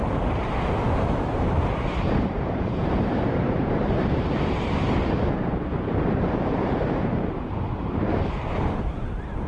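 Loud wind rushing over the camera microphone of a paraglider in flight, an unbroken buffeting with a deep rumble, heavier while the wing is in a steep banked turn.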